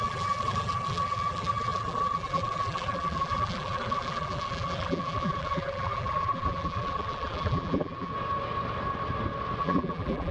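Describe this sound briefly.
Long intermodal freight train passing: a steady rumble and clatter of wheels over the rails from the container and spine cars.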